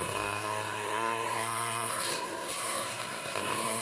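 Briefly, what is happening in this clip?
Backpack brush cutter's small engine running at high revs while its spinning cutting head mows grass.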